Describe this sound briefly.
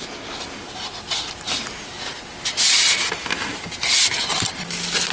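Masking tape being handled against a cut plastic soda bottle: light rustles and taps.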